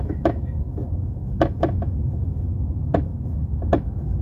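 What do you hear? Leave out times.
Sharp, irregular clicks and taps of hand tools and metal parts being handled at an outboard's gearcase as the lower drain plug is refitted after a gear-oil fill.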